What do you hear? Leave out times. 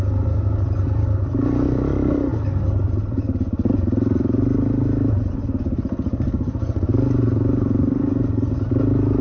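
Dirt bike engine heard close from the rider's own bike while trail riding.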